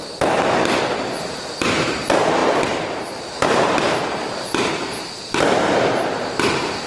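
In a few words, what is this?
firework cake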